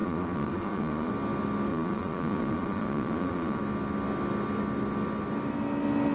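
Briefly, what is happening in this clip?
Airbus A320 cabin noise during the climb.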